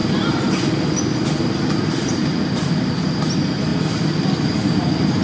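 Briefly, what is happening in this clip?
Outdoor ambience.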